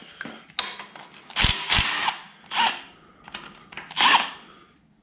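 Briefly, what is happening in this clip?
Power tool running in many short bursts, with a few sharp clicks in between, undoing the bolts that hold the air-conditioning compressor to the engine block.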